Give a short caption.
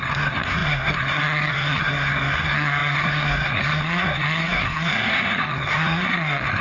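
HPI Baja 5B 1/5-scale RC buggy's two-stroke petrol engine heard up close from on board, its pitch repeatedly rising and falling as the throttle is opened and eased, over a steady rush of noise.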